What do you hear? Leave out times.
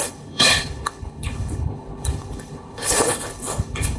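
Close-up eating sounds.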